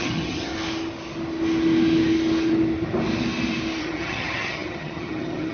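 Steady machine hum with a constant mid-pitched tone, overlaid by a rushing hiss that swells and fades three times.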